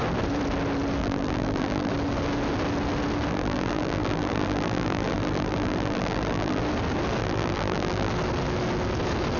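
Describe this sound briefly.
Triumph motorcycle at highway speed: heavy wind rush over the microphone with a steady engine drone underneath.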